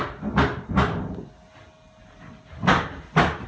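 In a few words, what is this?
footsteps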